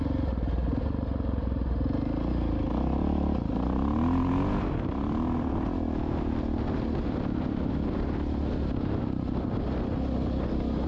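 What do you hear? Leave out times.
Honda XR650R single-cylinder four-stroke dirt bike engine running steadily under way.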